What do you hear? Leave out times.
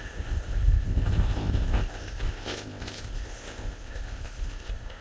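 Mountain bike descending a dirt singletrack: wind rumbling heavily on the mic and knobby tyres rolling over loose dirt, with a few sharp clacks and rattles of the bike over bumps.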